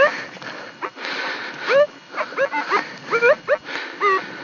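Minelab E-Trac metal detector, set to conductivity tones, giving a string of short rising beeps as handfuls of dug soil are passed over the coil: the target is in the loose soil from the hole. Soil and stones scrape against the hand and coil between the beeps.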